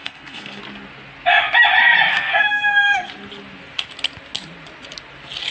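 A rooster crows once, about one and a half seconds in, a single call lasting a second and a half that ends on a held, slightly falling note. Scattered light clicks and a brief rustle of handling follow.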